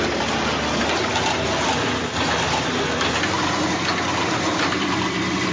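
Seasoning sachet packing machine running with a steady mechanical clatter and hum. The low hum drops about three and a half seconds in.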